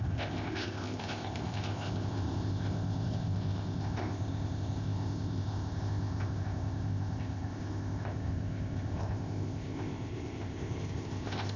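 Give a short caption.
Heavy earthmoving machine's diesel engine running steadily, its pitch shifting a few times. Several short, sharp knocks break through over it.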